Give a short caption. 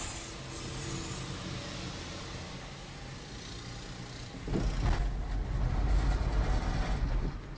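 Car cabin noise while driving slowly: a steady low engine hum with road hiss.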